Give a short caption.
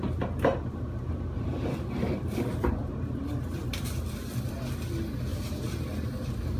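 Plastic cling wrap being pulled off its roll and stretched by hand, crinkling and crackling in irregular bursts.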